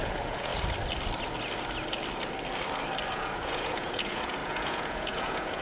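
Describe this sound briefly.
Steady wind and road noise of a road bike riding uphill, picked up by a body-worn action camera. Motor vehicle engines drone past several times.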